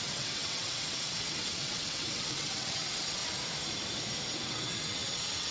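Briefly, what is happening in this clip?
CRH2A high-speed electric multiple unit passing close below: a loud, steady rushing noise of the train running by, with no break or change.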